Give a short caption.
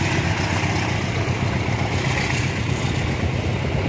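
Diesel locomotive running past with its engine humming low, sounding its horn.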